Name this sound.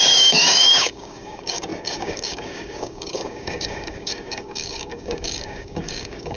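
drill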